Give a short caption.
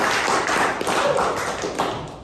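Applause.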